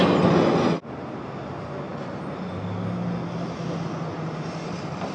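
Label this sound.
tram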